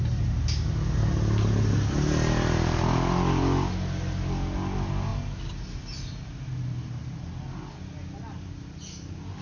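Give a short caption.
A steady low hum runs underneath.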